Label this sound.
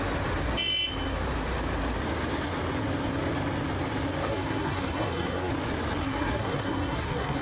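excavator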